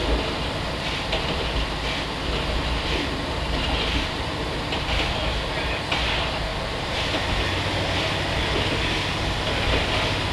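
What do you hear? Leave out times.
NOHAB 100 series diesel railcar running along the line: a steady engine drone under wheel and track noise, with faint irregular clicks over the rails.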